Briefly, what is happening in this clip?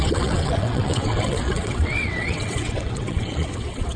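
Sea water splashing as a swimmer strokes through it.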